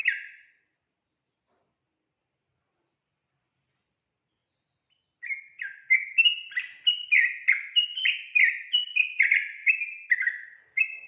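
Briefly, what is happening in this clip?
Yellow-vented bulbul (trucukan) singing in bubbly, chattering phrases of rapidly repeated notes.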